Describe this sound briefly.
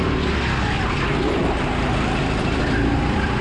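Honda GX270 single-cylinder four-stroke engine of a racing kart at full race pace, heard on board: its pitch climbs under acceleration and drops off when easing for corners, over and over through the lap.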